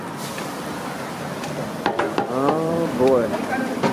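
Tortillas and cheese sizzling on a flat-top griddle, a steady hiss. About two seconds in come two sharp clicks, followed by a short stretch of voice.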